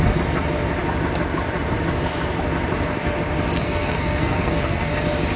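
An engine idling steadily with a faint steady hum; a louder low rumble drops away just as it begins.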